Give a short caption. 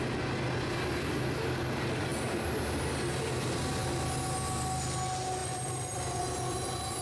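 Loaded coal train's hopper cars rolling past at close range, a dense steady rumble of steel wheels on rail with a regular clacking over the rail joints.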